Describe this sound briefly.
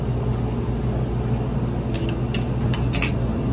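Noodles slurped from a bowl in a few short slurps, with chewing in between, over a steady low hum.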